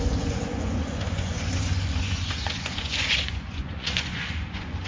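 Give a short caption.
Stiff paper crackling and crinkling in many small irregular rustles as it is pressed and creased by hand.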